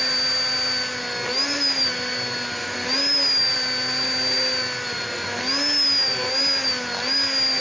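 Commercial immersion (stick) blender running in a pot of winter squash soup, pureeing it smooth. The motor holds a steady whine whose pitch rises briefly several times as the blade is moved through the soup and the load eases.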